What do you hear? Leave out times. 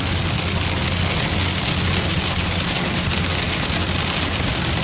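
Heavy rain hitting a car's roof and windshield while driving, over a steady low rumble of engine and tyres, heard from inside the cabin.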